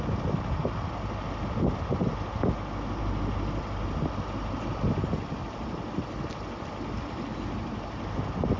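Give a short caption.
Class 43 HST power car's MTU diesel engine idling at the platform, a steady low hum.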